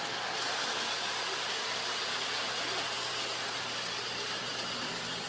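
Bachmann Big Haulers 'Northern Lights' toy train running along its track, a steady even whir of its motor and wheels.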